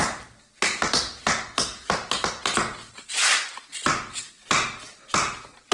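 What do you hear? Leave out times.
Tap shoes striking a wooden stage floor in a solo tap dance.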